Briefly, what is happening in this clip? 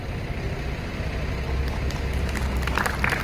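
Steady low rumble of city background.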